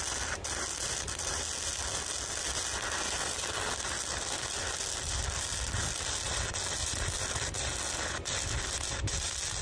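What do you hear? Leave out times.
Cheap Harbor Freight flux-core wire-feed welder arc crackling steadily during a long weld on thick steel pipe.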